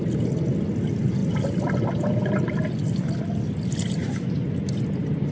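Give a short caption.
Antifreeze pouring in a steady stream from a plastic jug into a car's coolant filler neck, filling the cooling system after a radiator replacement.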